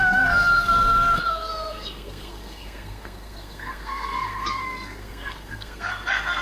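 Roosters crowing: a long call at the start, a fainter one about three and a half seconds in, and another near the end.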